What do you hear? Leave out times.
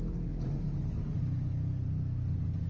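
Polaris RZR side-by-side's engine running at low trail speed, heard from the open cab.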